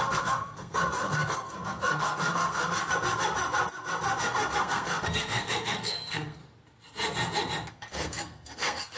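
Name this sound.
hand saw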